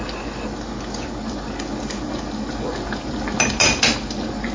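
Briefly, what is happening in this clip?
Stainless steel cookware clinking.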